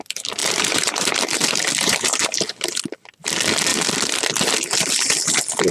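Clear plastic bag crinkling as it is squeezed and turned in the hands around the wooden-block stamps inside, with a brief pause about two and a half seconds in.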